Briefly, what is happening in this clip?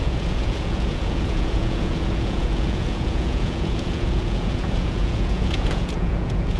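Inside the cabin of a 1997 Chevrolet Corsa Wind with its 1.0 MPFI four-cylinder, cruising on a highway in heavy rain. The noise is a steady low rumble of engine and tyres on the wet road, with the hiss of rain on the car.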